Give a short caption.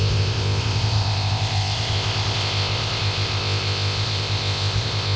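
Small brush cutter engine running at a steady, unchanging speed while it drives a water pump attachment.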